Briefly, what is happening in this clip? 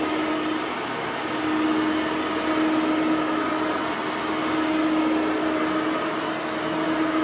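Bissell 3510 bagged upright vacuum cleaner with a 9-amp motor running steadily on the low carpet-height setting, its brush roller bearings freshly greased so there is no scraping.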